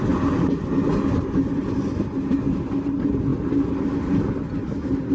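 Passenger train running along the rails, heard from aboard a moving coach: a continuous rumble with a steady low hum and irregular rattling.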